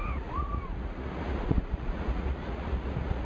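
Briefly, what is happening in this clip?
Steady wash of ocean surf with wind buffeting the microphone, and a few short voice sounds now and then.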